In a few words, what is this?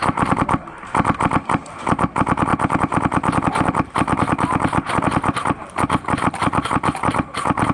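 airsoft gun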